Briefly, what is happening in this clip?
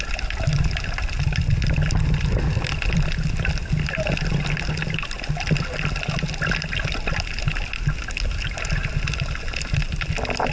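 Underwater reef ambience heard through a submerged camera: muffled water movement and a low rumble, with constant faint crackling clicks.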